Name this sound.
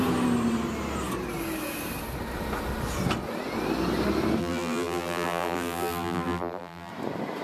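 wheel loader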